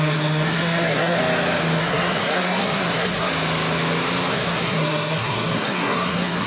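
Turbocharged diesel engine of a John Deere super stock pulling tractor running flat out under load, dragging the weight-transfer sled, with a steady high engine note. The note falls away near the end as the pull finishes.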